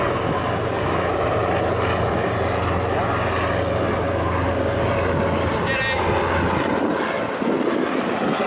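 Voices of a group of football players over a steady low drone, which eases off about six and a half seconds in.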